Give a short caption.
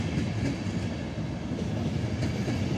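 RegioJet's class 388 Bombardier TRAXX electric locomotive pulling a passenger train away.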